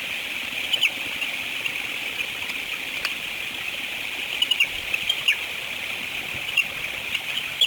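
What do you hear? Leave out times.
Bald eagle chirps: short, high, squeaky calls, singly or in quick clusters of two or three, scattered through a faint steady hiss.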